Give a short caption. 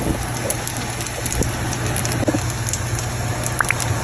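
Spaghetti and shrimp sizzling steadily in a frying pan.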